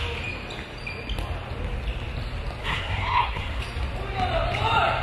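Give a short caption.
Basketball bouncing on a hardwood gym floor during play, mixed with players' scattered shouts and calls, over a steady low hum.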